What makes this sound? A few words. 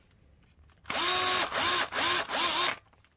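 power drill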